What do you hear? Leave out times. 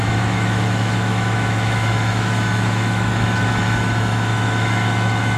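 Fire truck's engine and aerial-ladder hydraulics running steadily with a constant low drone and a steady high whine as the ladder boom lowers.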